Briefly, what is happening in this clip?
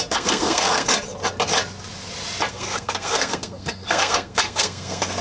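A pencil scratching along painted wooden siding as it traces around a sheet-metal exhaust vent plate held flat against the wall, with the metal plate scraping and clinking against the boards in irregular strokes.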